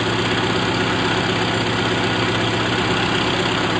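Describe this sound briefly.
1970 BMW 2002's carburetted 2.0-litre four-cylinder engine idling steadily.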